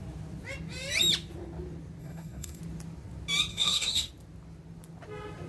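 Alexandrine parakeets squawking: a rising call about half a second in, then a louder, harsher pair of calls around three and a half seconds in, and a shorter one near the end, over a steady low hum.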